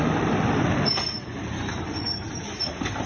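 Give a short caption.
Diesel engine of an automated side-loading garbage truck revving up and back down several times as it moves along the curb and works its lifting arm.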